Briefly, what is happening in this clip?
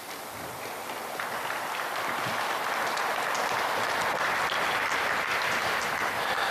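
Audience applauding.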